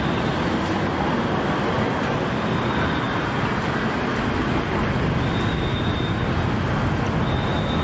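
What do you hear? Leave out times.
Steady street ambience dominated by road traffic noise, with faint voices in the background.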